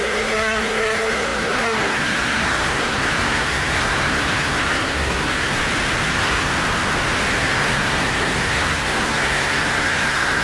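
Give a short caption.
Steady rush of wind over a motorcycle-mounted camera's microphone at track speed, with the Honda CBR600RR's inline-four engine running underneath.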